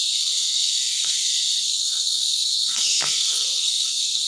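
Steady high-pitched chorus of rainforest insects, with a few faint taps around the middle and one near the end.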